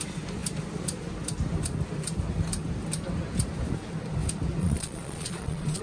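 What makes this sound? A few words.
scissors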